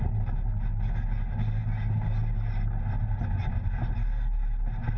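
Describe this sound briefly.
Polaris RZR side-by-side running along a rough dirt trail, heard from inside the open cab: steady engine and drive noise.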